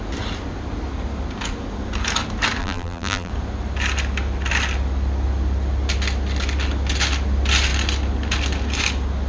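Small plastic building-toy pieces, red connector pins and black axles, being handled and set down on a hard tabletop: a string of light clicks and clatters, with a steady low hum underneath.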